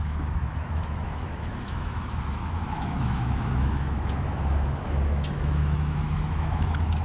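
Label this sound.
traffic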